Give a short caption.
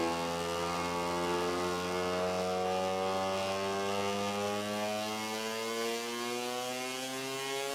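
Tuned two-stroke Vespa scooter engine running hard on a roller dynamometer.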